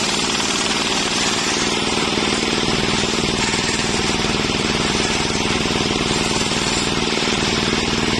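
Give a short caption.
Large table-mounted circular saw (serkel) running steadily and ripping planks of waru (sea hibiscus) timber, a continuous hum from the saw's drive under the hiss of the blade cutting wood.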